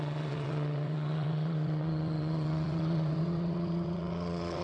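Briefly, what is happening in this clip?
Diesel pulling truck's engine under full load down the track.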